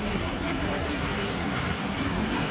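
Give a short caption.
A Class 66 diesel freight locomotive passes close by, its two-stroke V12 diesel engine running. A long train of box wagons follows, rolling by with a rhythmic clickety-clack of wheels over the rail joints and a thin, steady high squeal from the wheels.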